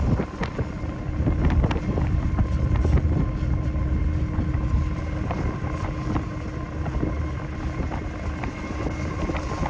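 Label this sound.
train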